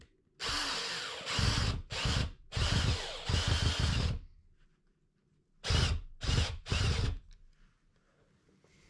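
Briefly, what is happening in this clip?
Cordless drill driving into the wooden ceiling boards overhead.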